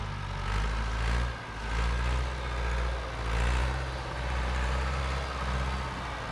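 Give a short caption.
A motor vehicle's engine running throughout, its pitch stepping up and down, with occasional knocks and rattles.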